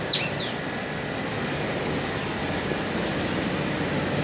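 Baoli diesel forklift truck's engine running with a steady, even noise, heard close to its smoking exhaust pipe. A bird chirps a few times in the first half-second.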